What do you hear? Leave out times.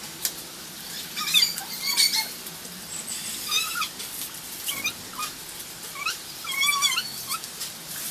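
Dry palm-leaf strips rustling and crackling as they are handled and woven by hand.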